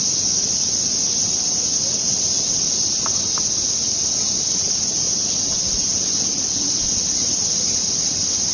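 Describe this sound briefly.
Cicada chorus: a steady, high-pitched drone at an even level.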